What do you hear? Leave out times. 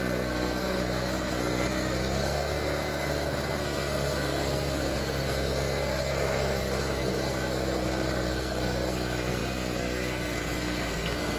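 Diesel engine of a John Deere log skidder running steadily, heard close up from on the machine as it drives.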